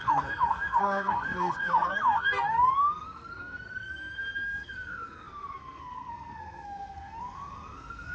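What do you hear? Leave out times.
Emergency vehicle siren in city traffic: a fast yelp that grows louder.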